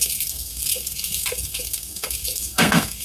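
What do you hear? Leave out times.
Salmon searing in hot oil in an electric skillet.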